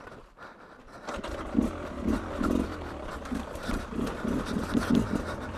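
Beta RR 300 single-cylinder two-stroke engine running at low revs, with an uneven pulsing over a steady low rumble; it comes in about a second in, after a quieter start.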